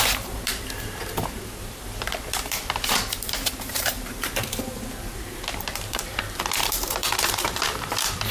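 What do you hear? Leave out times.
Anti-static shielding bag crinkling and rustling as it is handled and opened.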